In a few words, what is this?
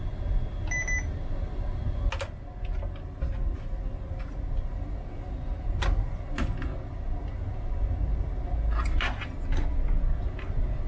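laptop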